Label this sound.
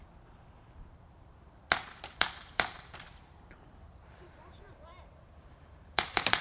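paintball marker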